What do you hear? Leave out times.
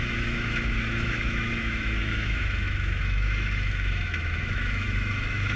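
Can-Am Outlander ATV engine running at a steady pace while the machine rides along a dirt trail.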